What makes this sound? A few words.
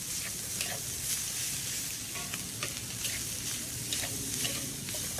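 wok stir-frying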